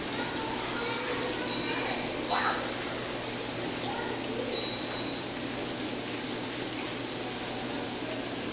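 Steady rush of running and splashing water from a water play table with a vortex cylinder, with children's voices faintly over it.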